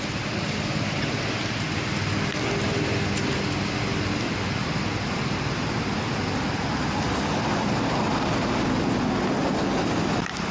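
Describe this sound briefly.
Steady low rumble of distant road traffic, with a few faint clicks.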